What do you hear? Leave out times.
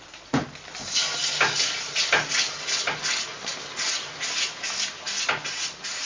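Hot case-hardened steel test pieces quenched in a container of water. A few clicks and a knock of tongs and metal come first.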